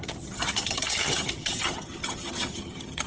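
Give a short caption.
Protective wrap and its stiff end pieces being pulled off a new MacBook Pro.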